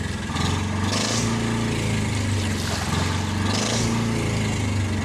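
A boat's engine running steadily at a constant pitch, with a couple of louder whooshes about one and three and a half seconds in.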